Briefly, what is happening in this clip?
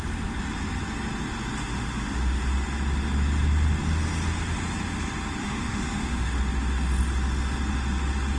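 Caterpillar backhoe loader's diesel engine running steadily close by while the boom and bucket are worked, the low engine rumble swelling and easing a little.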